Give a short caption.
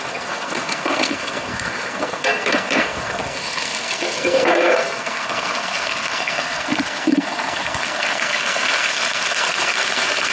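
Water pouring and splashing.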